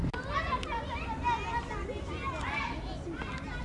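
Children's voices chattering and calling, many at once, in the background. A low steady hum cuts off abruptly just after the start.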